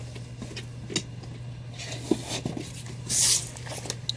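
Comic books being handled and lifted out of a cardboard shipping box: a few light knocks and a short papery rustle about three seconds in, over a steady low hum.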